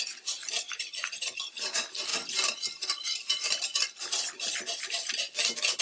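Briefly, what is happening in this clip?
Wire whisk beating thick homemade olive oil aioli in a ceramic bowl, its tines clicking and scraping rapidly against the bowl as lemon juice is whisked into the emulsion.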